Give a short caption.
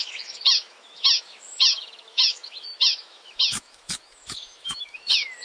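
Ground squirrel making high, squeaky chirping calls in quick series.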